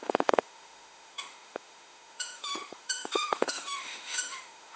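Squeaker inside a plush elephant toy squeaking as a puppy bites it: a string of short, flat-pitched squeaks starting about one and a half seconds in, with a quick patter of knocks near the start and a few more among the squeaks.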